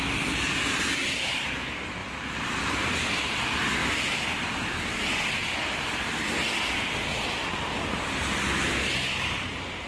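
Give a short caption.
City traffic on rain-wet roads.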